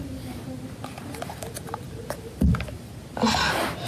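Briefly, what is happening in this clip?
A plastic tub of slime flipped and landing on carpet.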